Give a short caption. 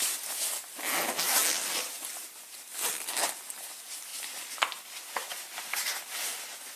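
Irregular rustling and scraping as a bag and clothing are handled and a zip is worked.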